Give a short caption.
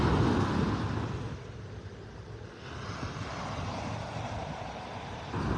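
Small waves breaking and washing up the sand at the shoreline.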